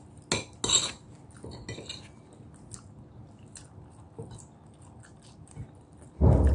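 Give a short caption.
Close-up eating sounds: soft, scattered clicks of chewing and of fingers picking food off a plate.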